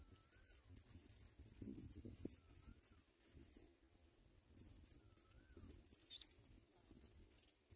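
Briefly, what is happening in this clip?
Pipit nestlings begging.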